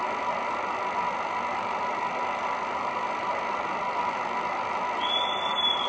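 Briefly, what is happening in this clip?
H0-scale model train running: a steady hum and rolling noise with a faint constant tone.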